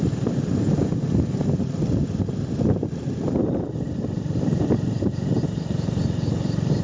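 Hero Glamour 125 motorcycle's single-cylinder engine running steadily while riding, with wind buffeting the microphone.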